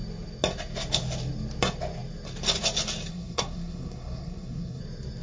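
A handful of light, irregular clicks and taps of small kitchen items being handled, over the low steady rush of a tabletop gas burner.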